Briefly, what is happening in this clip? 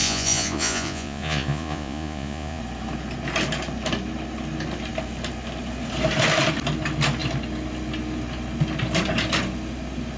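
Komatsu PC78US mini excavator's diesel engine running steadily under digging load.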